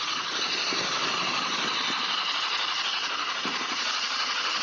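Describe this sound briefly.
Hornby A4 OO gauge model steam locomotive running fast, its DCC sound decoder playing rapid steam-exhaust chuffing and hiss through the small onboard speaker, mixed with wheels running on the track.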